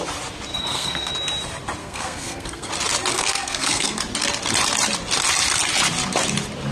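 Crinkling of white packing paper and rustling of cardboard flaps and small plastic zip-lock bags as a box of parts is opened by hand, an irregular crackle that is busiest from about three seconds in.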